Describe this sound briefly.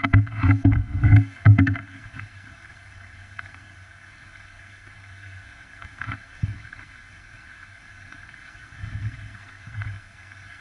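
Muffled underwater sound picked up by a submerged camera.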